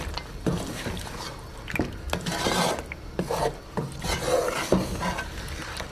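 Wooden spatula stirring chicken pieces and yogurt in a metal karahi, in repeated scraping strokes with a few knocks against the pan.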